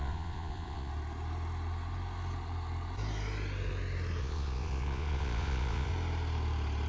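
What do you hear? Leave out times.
New Holland 3630 tractor's diesel engine running steadily under load as it pulls an eleven-tine cultivator through tilled soil.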